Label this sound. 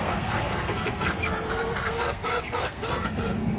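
chicken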